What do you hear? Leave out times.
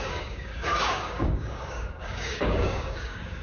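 Kettlebell lifting.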